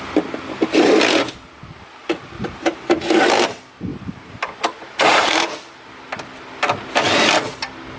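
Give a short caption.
Cordless power driver running in four short bursts, driving 10 mm bolts down into a car's cowl cover, with sharp clicks between the bursts.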